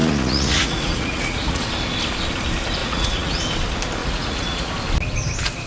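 Rural outdoor ambience: birds chirping with short high calls every second or so, and a brief low-pitched animal call near the start.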